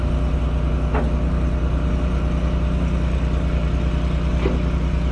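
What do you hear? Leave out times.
Carbon arc gouging on a steel axle housing.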